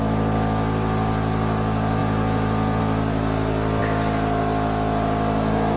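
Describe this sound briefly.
Spray gun misting disinfectant with a steady high hiss.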